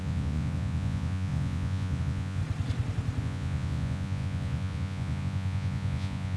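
ATV engine running near idle with a fast, even low putter, over the faint rush of a shallow river.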